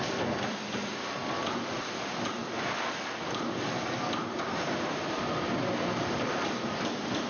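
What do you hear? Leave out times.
Amada Pega 244 CNC turret punch press running: steady mechanical noise broken by frequent, irregularly spaced sharp knocks.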